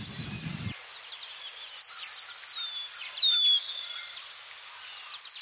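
Outdoor chorus: insects chirping in a fast, regular high train, with a bird repeating a short downward-sliding whistle. A low background rumble cuts off about a second in.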